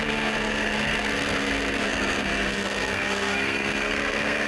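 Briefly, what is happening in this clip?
Triumph Street Triple R 675's three-cylinder engine through an unbaffled Arrow exhaust, revving hard under acceleration: the pitch climbs.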